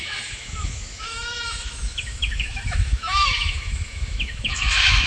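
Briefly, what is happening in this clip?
Several bush birds calling: scattered chirps, short whistles and a few rapid trills, some calls repeated in quick runs, over a low fluctuating rumble.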